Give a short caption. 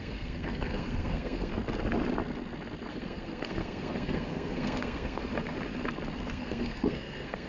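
Mountain bike rolling down dry, rocky dirt singletrack.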